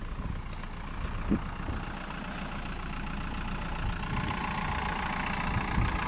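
Road traffic: a motor vehicle's engine running, growing gradually louder over a few seconds.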